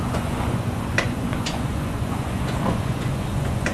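Hands kneading a bare upper arm in a massage: a few faint, sharp clicks of skin and hand contact at irregular intervals, over a low, steady room hum.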